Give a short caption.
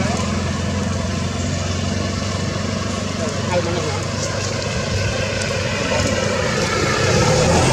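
Motor vehicle engines running steadily, growing louder a few times as vehicles pass by.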